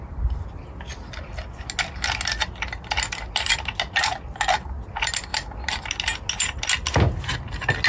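Brake caliper wind-back tool being turned to wind the caliper piston fully in, ready for new pads: a long run of small clicks, with two louder knocks near the end.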